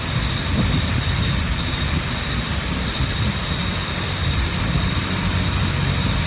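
Steady background noise, strongest in the low end, with a constant high-pitched whine running through it.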